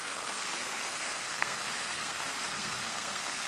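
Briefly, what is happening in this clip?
Steady splashing hiss of water falling from a pond fountain.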